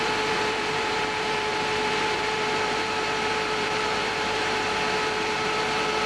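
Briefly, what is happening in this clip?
Fume extractor fan and hot-air rework station blower running together at 75% airflow: a steady hiss with a few steady whining tones.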